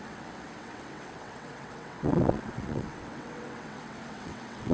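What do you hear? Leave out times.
Red-bellied woodpecker excavating a nest cavity in a dead tree trunk: irregular bursts of rapid pecking and chiselling into the wood.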